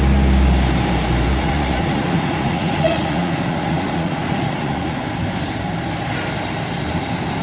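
Fire trucks running at the station, a steady engine rumble with two short hisses of air about two and a half and five and a half seconds in. A deeper low rumble fades out about one and a half seconds in.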